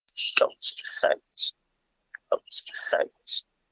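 Soft whispering in a few short breathy phrases, with no voiced words.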